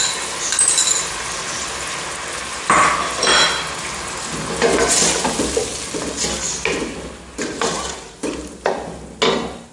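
Chopped tomatoes and ginger-garlic paste sizzling in hot ghee in a stainless steel pot, then two loud metallic knocks against the pot followed by a run of stirring strokes with a wooden spatula, about two a second and fading. The sound stops about a second before the end.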